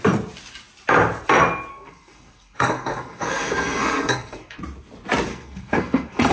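Porcelain tea cup and saucer clinking as they are unpacked and set down on a table, with cardboard boxes being handled. Two sharp clinks come about a second in, the second ringing briefly; then a stretch of rustling cardboard and packing, and a run of lighter knocks near the end.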